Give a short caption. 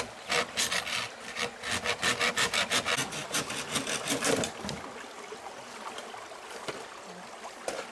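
Machete cutting a green bamboo pole: a few sharp chopping knocks.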